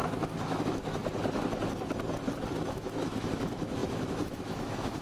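Search-and-rescue helicopter running close by: a steady drone of rotor and engine with a constant low hum.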